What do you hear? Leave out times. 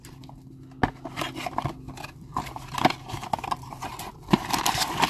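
Cardboard blind box being pried and torn open, flaps snapping and scraping.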